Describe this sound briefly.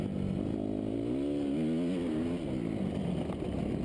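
2008 Honda CRF250R's single-cylinder four-stroke engine revving up and falling off again and again as the throttle is opened and shut.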